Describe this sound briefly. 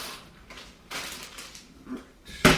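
Kitchen clatter.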